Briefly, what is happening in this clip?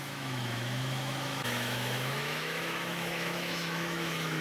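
Off-road 4x4 engine revving hard under load, its pitch rising and falling repeatedly as the truck works through mud and up a steep slope.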